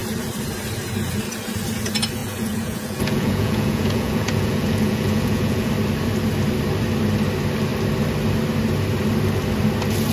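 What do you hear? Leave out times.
Steady machine hum with a low drone, typical of a kitchen appliance such as a range-hood fan or microwave running.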